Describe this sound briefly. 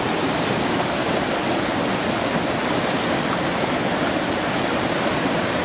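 Water pouring over a lake spillway's rock ledge in a small waterfall.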